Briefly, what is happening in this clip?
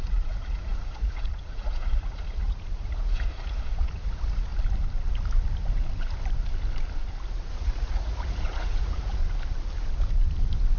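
Wind rumbling on the microphone over water lapping at a kayak, with a few small sharp splashes or ticks scattered through.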